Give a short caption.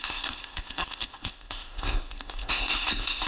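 Paintball marker firing.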